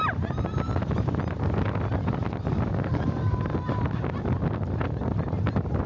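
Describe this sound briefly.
Wind rushing over the microphone of a rider on the moving Slinky Dog Dash roller coaster, with the train rattling along the track.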